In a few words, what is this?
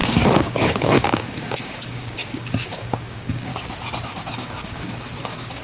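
marker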